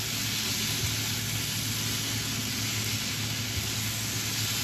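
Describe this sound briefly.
Shrimp and vegetables sizzling as they are stir-fried in a nonstick frying pan, with a wooden spatula stirring and scraping. The sizzle swells and eases off in spells over a steady low hum, and the spatula knocks sharply against the pan a few times.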